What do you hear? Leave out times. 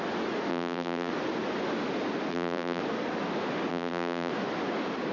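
Steady, loud rushing roar of Niagara Falls' water.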